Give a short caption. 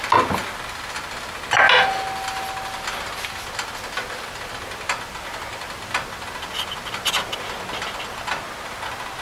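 Knife sawing through the crisp breadcrumb crust of a fried chicken cutlet, crunching and crackling, with the blade and a fork clicking against the plate. A few separate clinks of metal on the plate follow, the last ringing briefly.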